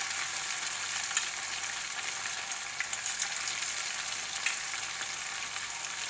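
Cornflour-and-maida-coated chicken pieces deep-frying in hot oil in a small kadhai. The oil sizzles steadily, with a few sharp crackles now and then.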